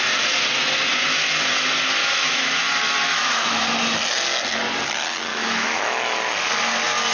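Supercharged big-block mega truck engines running at full throttle as the trucks race through mud. The engine note rises and falls around the middle, with a brief dip in loudness about five and a half seconds in.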